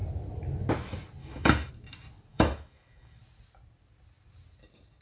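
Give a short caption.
A ceramic plate set down on a kitchen counter with a few sharp clinks and knocks.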